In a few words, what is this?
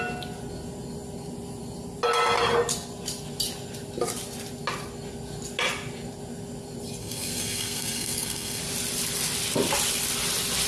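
frying pancake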